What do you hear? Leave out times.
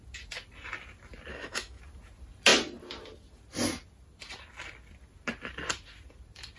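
Scattered scrapes, clicks and clinks of small metal parts being handled and worked by gloved hands on a steel bench.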